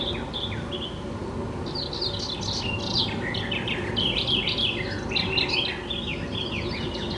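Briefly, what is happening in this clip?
Several songbirds singing and chirping busily together over a faint steady hum.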